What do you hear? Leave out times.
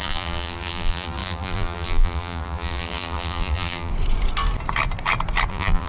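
Stainless-steel panels of a Petromax folding firebox being unpacked and fitted together: scattered metal clinks and clacks, with a few sharper knocks.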